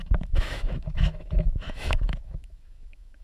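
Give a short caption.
Water heard through a submerged camera housing while snorkeling: a muffled low rumble with faint rapid ticking.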